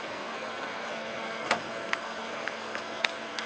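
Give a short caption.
Steady workshop hum.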